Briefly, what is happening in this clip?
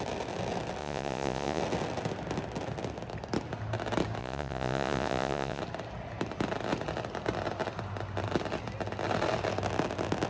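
Fireworks and firecrackers popping and banging again and again over the steady noise of a packed stadium crowd.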